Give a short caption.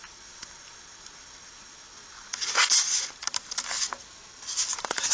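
Close handling noise at the microphone.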